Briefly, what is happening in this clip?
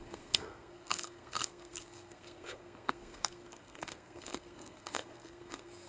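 Crispy fried chicken being bitten and chewed close to the microphone: irregular sharp crunches and crackles of the fried batter between softer chewing.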